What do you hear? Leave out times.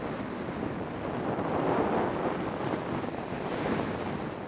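Wind rushing over the camera microphone during a fast ski descent.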